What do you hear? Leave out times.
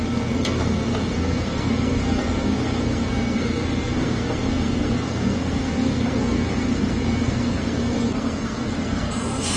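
A steady background hum.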